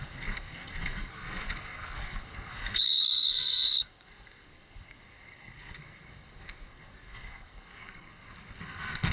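Dog-training whistle blown once in a single steady, high-pitched blast lasting about a second, about two and a half seconds in. It is set against a low rustling noise before it, with a short dull thump near the end.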